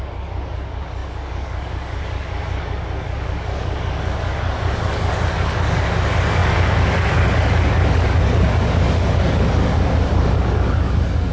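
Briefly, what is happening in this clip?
ČD class 749 'Bardotka' diesel locomotive hauling a passenger train, approaching and passing.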